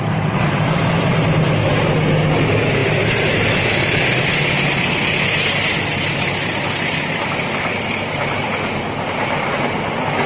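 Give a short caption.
Passenger train passing at speed.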